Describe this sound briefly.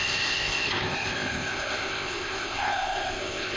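Huina RC excavator's small electric motors and gearboxes whining as it runs on its tracks, the pitch shifting slightly as the motors change speed.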